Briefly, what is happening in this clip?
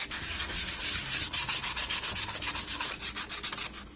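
Fine-grit sandpaper rubbing over a filler-primed 3D-printed plastic part in quick back-and-forth strokes.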